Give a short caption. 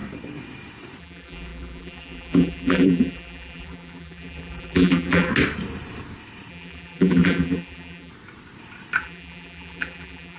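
Hape Quadrilla wooden marble-run pieces being fitted together by hand.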